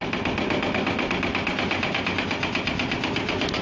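Hydraulic rock breaker on an excavator hammering rapidly, about ten blows a second, over the low running of the machine. It starts suddenly just after the beginning.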